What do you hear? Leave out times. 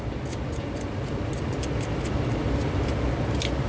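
Rubbing and scrubbing by hand to clear dust off an electric fan part, with a steady scratchy sound full of small ticks.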